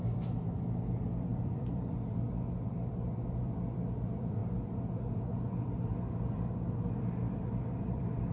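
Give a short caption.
Steady low rumble with a constant low hum: the distant roar of Niagara Falls heard from inside a high-rise hotel room.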